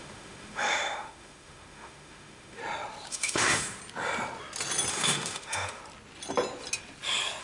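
Tableware clinking and knocking on a table: a few sharp, separate clinks of goblets and dishes.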